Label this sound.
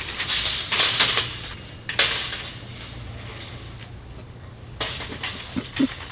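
car alarm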